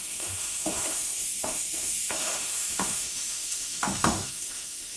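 Chopped onion, capsicum, green peas and tomato sizzling in butter and oil in a kadai on medium heat, with a wooden spatula scraping and stirring through them about once a second.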